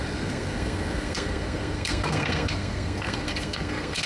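A few sharp clicks and knocks of a phone or camera being handled, the loudest cluster near the end, over a steady hiss with a faint hum.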